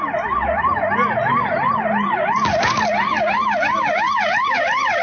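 Emergency vehicle siren in a fast yelp, its pitch sweeping up and down about three times a second, with a low rumble beneath.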